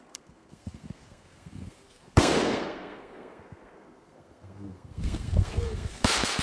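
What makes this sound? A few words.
firecracker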